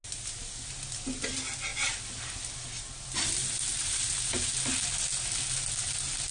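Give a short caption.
Grated bottle-gourd and vegetable pancake sizzling in oil in a nonstick frying pan, with a steady hiss throughout. A metal spatula scrapes and clicks against the pan as the pancake is turned over.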